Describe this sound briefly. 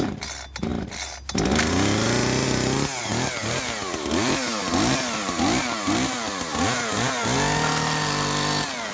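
Kioritz CSV3200 34cc two-stroke chainsaw being pull-started: a few sharp pulls of the starter cord.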